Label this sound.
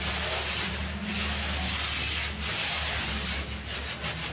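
paint roller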